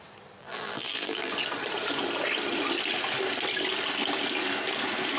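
Kitchen tap turned on about half a second in, water running into the sink as a tea cup is rinsed under it.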